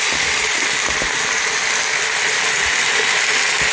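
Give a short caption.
Beef pieces, tomato and onion frying in a pan with a steady sizzle.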